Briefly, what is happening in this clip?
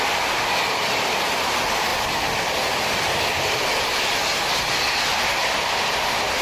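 Passenger coaches of an express train passing at high speed.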